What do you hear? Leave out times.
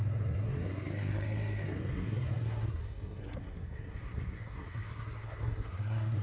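Motorcycle engine running while riding, with wind rushing over the microphone.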